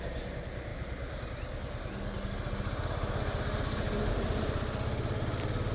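Motorcycle engine running while riding, growing gradually louder through the second half.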